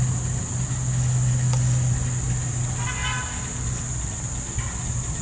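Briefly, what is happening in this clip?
Diesel switcher locomotive engine idling with a steady low hum.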